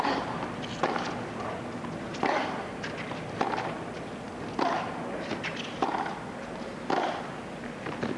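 Tennis ball being struck by rackets and bouncing on a hard court during a point, about one sharp hit a second, over a faint crowd hush.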